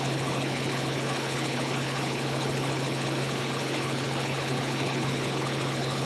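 Helicopter in flight, heard from inside the cabin: a steady, loud engine and rotor drone with a strong low hum.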